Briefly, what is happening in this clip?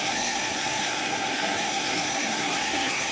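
Scheppach HD2P 1250 W wet-and-dry vacuum cleaner running steadily with a crevice nozzle on its hose.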